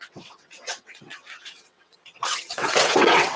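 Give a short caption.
Rustling and crinkling of fly-tying material packets being handled and searched through. A few light clicks come first.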